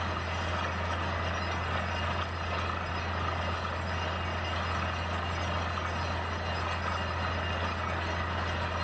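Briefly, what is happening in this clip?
Truck-mounted borewell drilling rig running steadily, a constant low engine drone under an even hiss of water and spray gushing out of the bore and splashing down around the rig: the new bore has struck water.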